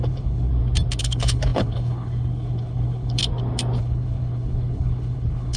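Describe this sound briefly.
Hand crimping tool clicking as terminals are crimped onto speaker wire: faint, scattered small clicks in a few clusters over a steady low hum.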